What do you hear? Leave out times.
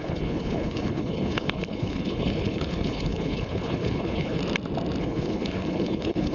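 Wind rushing over a handlebar-mounted camera's microphone on a road bike at racing speed.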